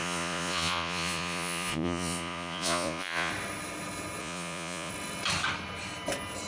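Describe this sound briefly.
Vertical plastic injection molding machine running with a steady multi-tone hum. About half a dozen sharp metallic clanks come at irregular intervals over it.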